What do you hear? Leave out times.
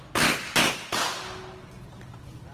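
Handgun gunshots fired in a rapid practical-shooting course of fire, about a dozen sharp cracks, mostly in quick pairs.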